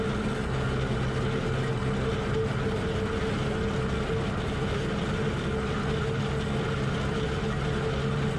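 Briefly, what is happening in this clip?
Shay geared steam locomotive SL-31 running steadily, heard right beside a truck's bevel gears and wheels: an even mechanical running noise with a steady hum.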